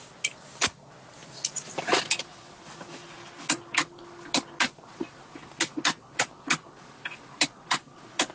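Irregular sharp clicks and light taps, about twenty scattered through, all faint.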